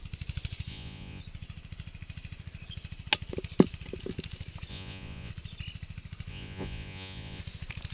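Scattered sharp clicks and knocks from handling a cast net and its catch by hand, the two loudest about three and a half seconds in, over a steady, fast low throbbing.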